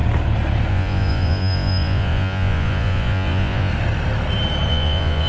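1956 Ferguson TO35 tractor engine running with a low, even pulsing beat as the tractor moves slowly.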